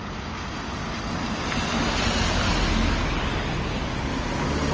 Sound effects > Vehicles
A car passing by from distance on Lindforsinkatu 2 road, Hervanta aera. Recorded in November's afternoon with iphone 15 pro max. Road is wet.